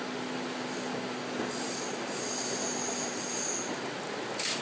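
Former Keio 3000-series electric train running, heard from inside the passenger car as a steady rumble. A high wheel squeal rises from about two seconds in and lasts a couple of seconds, and a single sharp click comes near the end.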